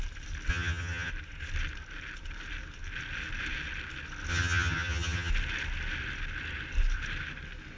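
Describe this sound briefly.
A downhill mountain bike rattling and knocking over a rough dirt trail at speed, with wind buffeting the helmet camera's microphone in a rumble that swells and drops.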